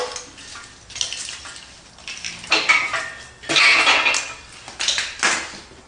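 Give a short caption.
Metal clanks and clinks from a CA18DET engine and its engine stand being handled and readied for turning over: about five sharp knocks, each with a short ring.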